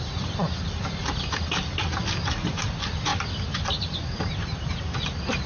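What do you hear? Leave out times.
Chickens clucking now and then.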